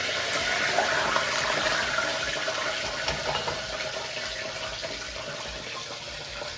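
Hot frying oil being poured off from a stainless steel sauté pan into a bowl: a steady pouring hiss that fades slowly.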